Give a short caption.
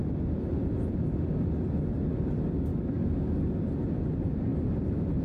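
Steady cabin noise inside an Airbus A320-212 climbing after takeoff: a low, even rumble from its CFM56 engines at climb thrust and the airflow over the fuselage, with a faint steady hum running through it.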